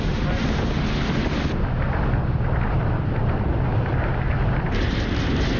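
A dive charter boat under way: a steady engine drone, with wind buffeting the microphone and water rushing along the hull.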